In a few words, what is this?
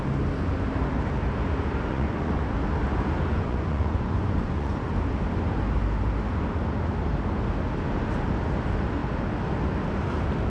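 traffic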